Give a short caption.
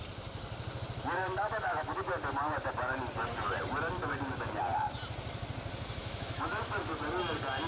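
Motorcycle engine running steadily, with a man's nearly continuous, excited commentary over it that sounds thin, as through a loudspeaker.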